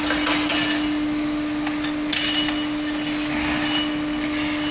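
Steel motorcycle connecting rods clinking against each other and the steel tray as they are dropped and handled at an induction annealing line, several sharp ringing clinks with the loudest about two and a half seconds in. A steady machine hum runs underneath.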